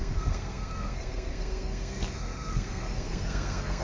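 A vehicle's reversing alarm beeping: a steady single-pitch beep about half a second long, repeating roughly every second and a half, over a low steady engine rumble.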